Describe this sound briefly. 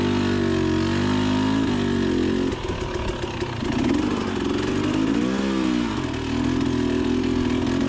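A Husqvarna 300 TE's single-cylinder two-stroke dirt bike engine, ridden with the throttle working, its revs continually rising and falling, with several sharp swoops in pitch.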